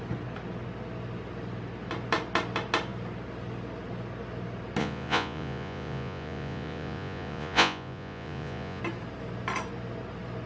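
Metal spatula blade chopping through a chocolate bar and knocking against a steel cold plate. Sharp clicks come in a quick run of four, then two, then one loudest knock, then two lighter ones, over a steady low hum.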